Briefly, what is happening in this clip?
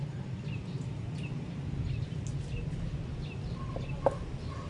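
Outdoor yard ambience.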